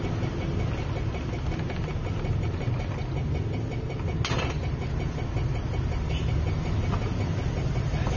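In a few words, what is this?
road traffic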